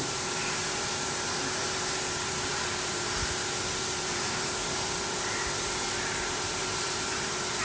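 A steady hiss with faint steady humming tones underneath, unchanging throughout, with no distinct knocks or clicks.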